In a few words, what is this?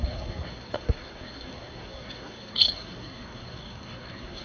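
starling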